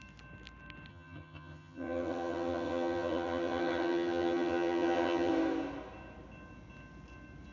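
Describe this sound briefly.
Nathan Airchime K5HL five-chime air horn on a CSX freight locomotive sounding a sequence of blasts: a long one, a short one, a long one, a short one and a final long one, getting louder as the train approaches.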